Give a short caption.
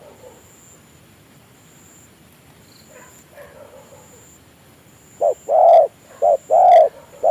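Spotted dove bow-cooing.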